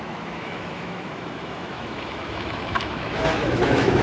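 Steady outdoor background noise with wind on the microphone. About three seconds in it gives way to louder, busier indoor restaurant room noise.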